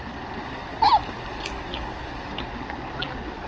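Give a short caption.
Otter giving short, high squeaks over the steady rush of a river.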